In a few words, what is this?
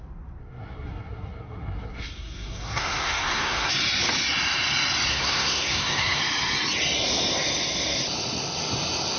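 gas hiss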